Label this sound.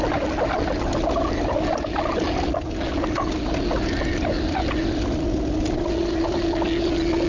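hair clipper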